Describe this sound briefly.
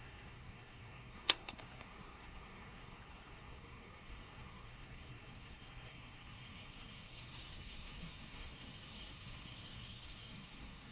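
Spinning reel cranked slowly during a retrieve.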